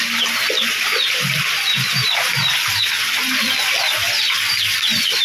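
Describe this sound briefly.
Chicks peeping over and over in short, falling chirps, with a few low clucks from hens, over the steady hiss of heavy rain.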